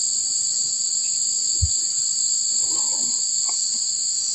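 Steady shrill of an insect chorus, held in a few high, unbroken bands, with a single soft low thump about two seconds in.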